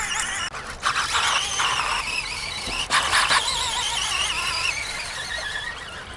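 Fishing reel drag squealing as a hooked tarpon pulls line off against it, a wavering whine with a few louder rasps. It drops lower in pitch toward the end as the run slows.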